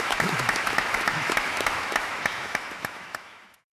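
Audience applauding in a hall, many hands clapping at once. The clapping thins out about three seconds in, then the sound cuts off abruptly into silence.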